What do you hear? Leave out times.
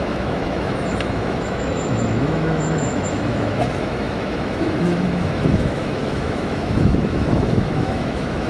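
Steady city traffic rumble.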